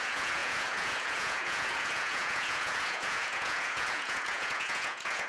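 Crowd applauding: many hands clapping in a steady, dense patter that begins to thin out near the end.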